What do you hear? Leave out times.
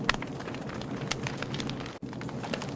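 Wood fire crackling: logs burning on glowing embers, with irregular sharp pops and snaps over a steady low rustle of flame.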